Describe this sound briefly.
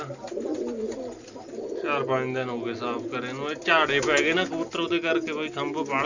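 Domestic pigeons cooing in a loft.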